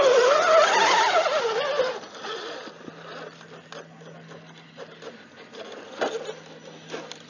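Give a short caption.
Scale RC rock crawler's electric motor and gear train whining, the pitch rising and falling with the throttle as it climbs rock.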